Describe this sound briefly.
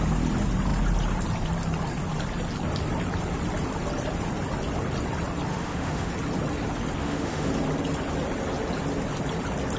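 Water trickling and spattering steadily down the tiers of a stone garden fountain into its basin.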